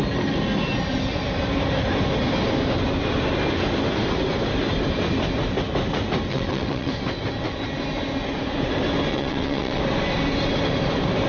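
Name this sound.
freight train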